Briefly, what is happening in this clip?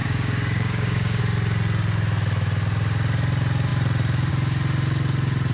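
A small engine.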